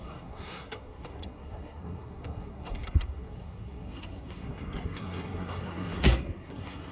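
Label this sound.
motorhome engine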